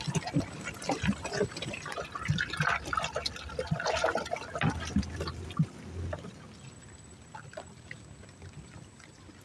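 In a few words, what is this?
water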